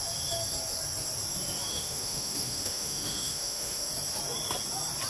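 Chorus of forest insects: a steady, high-pitched drone in two pitches.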